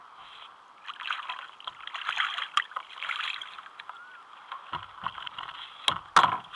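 A sea-fishing reel being wound in, with water sloshing as a fish comes to the surface beside a sit-on-top kayak. This is followed by a few sharp knocks as the fish is swung aboard and handled, the loudest near the end.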